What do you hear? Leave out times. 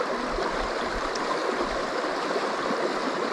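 Shallow river flowing over a cobble bed: a steady rushing of water.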